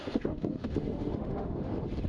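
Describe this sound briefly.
Wind rumbling on the microphone, with irregular knocks and rustling as a person climbs into a kayak and settles into the seat in shallow water.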